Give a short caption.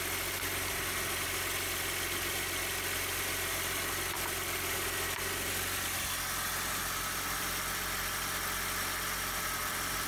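Audi A6 C4's 2.6-litre V6 petrol engine (ABC) held at about 3000 rpm.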